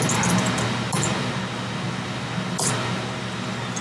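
A few faint computer keyboard key clicks, isolated and spaced a second or more apart.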